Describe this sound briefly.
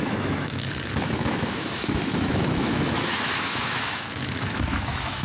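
Fireworks barrage: aerial shells and comets going off in a dense, continuous string of sharp bangs.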